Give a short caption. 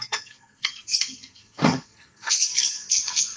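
Irregular metal clinks and clacks of a socket wrench and bar being worked on a bolt at the flywheel end of a stripped engine block.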